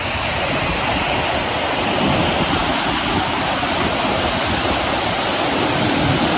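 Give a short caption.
White-water rapids and falls of the Potomac River rushing in a steady, loud wash of noise.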